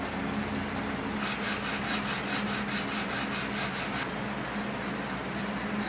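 Rapid back-and-forth rubbing strokes on a small wooden piece, about five a second for roughly three seconds, starting about one and a half seconds in, over a faint steady hum.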